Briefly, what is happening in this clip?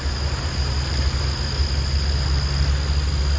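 Crickets and other insects chirring in a steady, even high trill over a low rumble.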